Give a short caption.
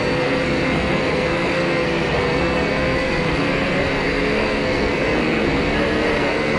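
Syma X5C quadcopter's four small electric motors and propellers whining steadily, heard up close from its onboard camera.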